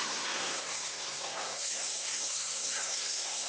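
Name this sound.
frying food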